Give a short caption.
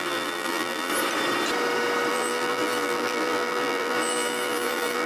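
King jointer running as a rough old barnwood board is pushed across its cutterhead, a steady machine noise with a held hum.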